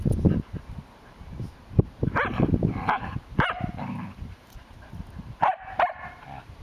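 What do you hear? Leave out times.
A Samoyed and a Sheltie puppy in rough play, with short barks and yips.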